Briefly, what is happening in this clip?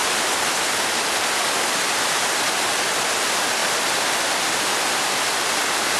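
The Sarca, a fast alpine river, rushing over boulders in whitewater: a steady, unbroken rush of water.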